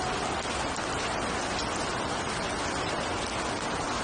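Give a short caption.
Heavy rain falling steadily on wet paving: an even hiss of drops, with a few single drops standing out now and then.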